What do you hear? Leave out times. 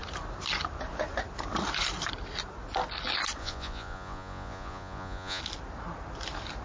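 Scattered, irregular crunches and clicks over a faint low background.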